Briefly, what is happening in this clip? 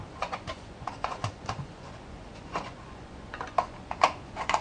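Irregular clicks, taps and knocks as the metal chassis, front panel and cable connectors of a Behringer Ultragain MIC2200 rack-mount tube preamp are handled during reassembly.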